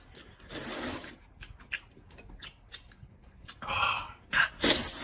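People eating: short slurps and chewing sounds, with scattered light clicks of utensils against bowls.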